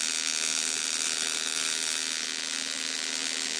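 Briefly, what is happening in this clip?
TIG welding arc burning steadily with a continuous electric buzz and hiss, as silicon bronze filler wire is fed into a cast iron casting: bronze welding, where the base metal is only heated and wetted, not melted.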